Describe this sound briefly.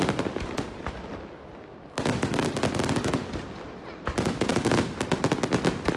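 Daytime aerial fireworks bursting overhead.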